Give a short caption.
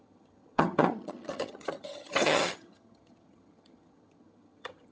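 A ceramic dinner plate set down on the counter and metal kitchen tongs picked up.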